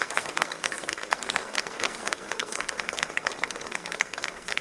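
Applause from a small audience, a dense patter of many individual hand claps.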